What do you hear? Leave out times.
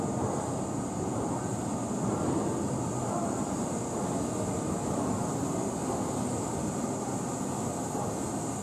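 LNER K4 2-6-0 steam locomotive 'The Great Marquess' running slowly into a platform with its coaches, a steady hiss of steam escaping around its cylinders over the rumble of the train.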